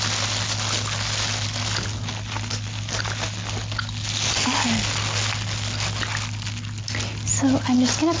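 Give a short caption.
Soft crinkling and rustling of packaging handled close to the microphone, with scattered small clicks, as the tooth polish is got out. A steady low electrical hum runs underneath.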